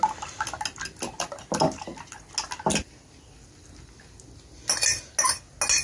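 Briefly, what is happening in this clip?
Metal spoon beating raw eggs and shredded cabbage in a bowl, clinking against the bowl's sides.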